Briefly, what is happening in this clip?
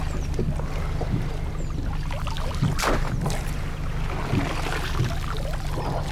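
Water pouring and dripping off a cast net as it is hauled out of the water onto the boat.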